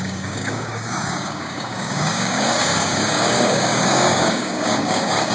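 Engine of a red Jeep CJ-bodied rock crawler revving under load as it climbs a rock ledge, the revs rising and the sound getting louder about one and a half seconds in.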